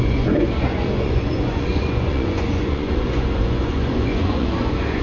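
Steady hum of a Kawasaki–Nippon Sharyo C751B metro car standing at a station platform, heard from inside the car, with a brief louder sound about half a second in.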